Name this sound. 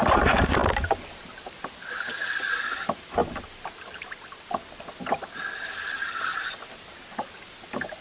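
fishing reel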